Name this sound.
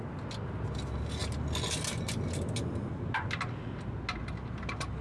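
ratchet wrench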